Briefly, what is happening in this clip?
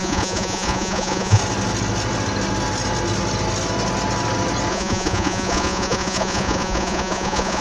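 MTZ Belarus 1025.3 tractor's four-cylinder turbo diesel running steadily under load while pulling a four-furrow plough through the soil, heard from inside the cab, with a steady whine over the engine.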